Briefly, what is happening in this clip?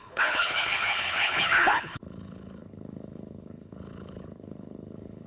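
A domestic cat purring steadily.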